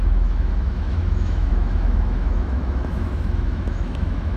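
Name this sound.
train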